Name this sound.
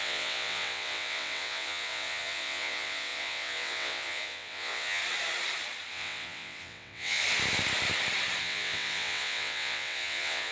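power drill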